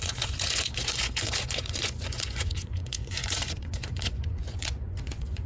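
A foil trading-card pack wrapper being torn open and crinkled in the hands, a dense crackling for about four seconds. After that come fainter, scattered rustles as the cards are slid out of the wrapper.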